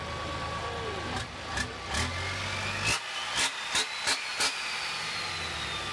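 Custom turbocharged diesel truck engine running steadily, with a run of sharp cracks in the middle. A high whistle rises, then slowly falls away.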